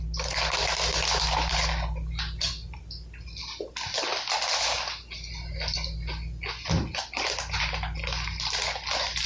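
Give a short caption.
Thin plastic salad bag crinkling in repeated bursts as a fork digs through it, with crunchy chewing of salad in between, over a steady low hum.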